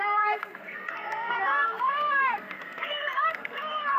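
People shouting across a rugby pitch: a string of short, high-pitched calls and yells during play, without clear words.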